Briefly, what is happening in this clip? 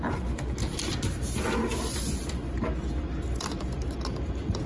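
Hard plastic parts of a Power Rangers Dino Fury Megazord toy being handled and fitted together: irregular small clicks, knocks and rattles, a few sharper snaps among them.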